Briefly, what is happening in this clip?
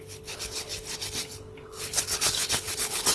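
A brush scrubbing a metal gas-stove burner part by hand, in bursts of fast back-and-forth strokes with short pauses between them.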